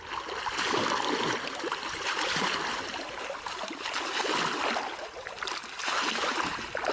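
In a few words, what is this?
water splashing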